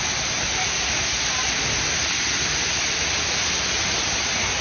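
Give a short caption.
Steady rushing hiss of a waterfall.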